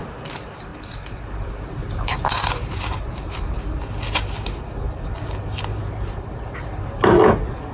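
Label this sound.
kitchen utensils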